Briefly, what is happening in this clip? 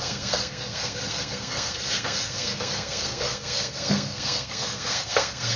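Whiteboard duster rubbing across a whiteboard in quick, faint back-and-forth strokes as the board is wiped clean.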